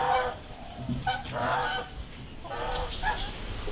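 Three loud calls from a bird, each well under a second long, about a second and a half apart.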